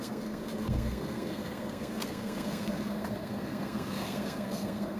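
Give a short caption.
Mercedes-Benz Citaro Facelift city bus engine idling steadily with a low hum.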